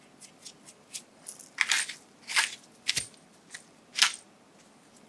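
Hand pepper mill grinding black pepper: a run of about ten short, crunchy grinding twists, irregularly spaced, the strongest ones in the second half.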